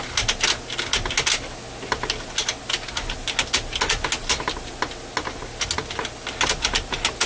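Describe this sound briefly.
Rapid, irregular metallic clicking and clacking of a record player's automatic shut-off linkage being worked by hand, its levers and spring-loaded parts snapping against each other.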